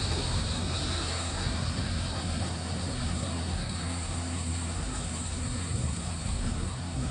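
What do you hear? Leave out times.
Tractor engine running steadily while it puddles a flooded rice paddy with a harrow, churning the mud for transplanting.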